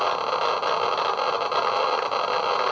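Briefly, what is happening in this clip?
Eberline E-140 Geiger counter's speaker clicking so fast that the clicks run together into a steady, dense crackle. Its pancake probe is held on uranium ore, which reads about 4 to 5 millirem per hour.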